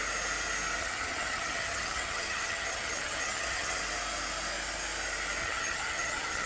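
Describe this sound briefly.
Handheld heat gun running steadily, a blower rush with a faint hum that wavers slightly as it is swept over wet acrylic pour paint to raise cells.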